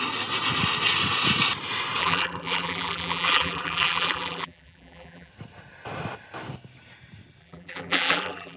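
A loud power tool running with a harsh, hissing noise, cutting off suddenly about four seconds in; a few light knocks follow.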